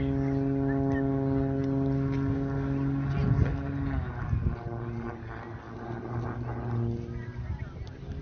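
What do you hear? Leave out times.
Aerobatic display aircraft flying past overhead, the engine sound swelling and sweeping in pitch as each one passes.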